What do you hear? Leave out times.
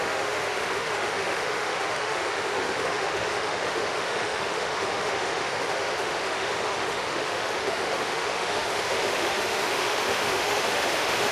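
Mountain stream rushing and splashing over rocks, a steady rush of water.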